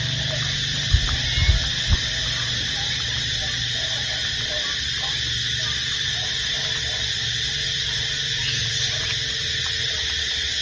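Steady background chirring of insects, with a few low thumps about a second in.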